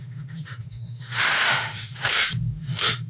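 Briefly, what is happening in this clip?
Small magnetic balls clicking and snapping together in a scatter of sharp clicks.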